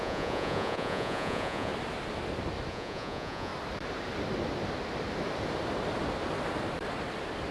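Steady rush of sea surf on a sandy beach, with wind.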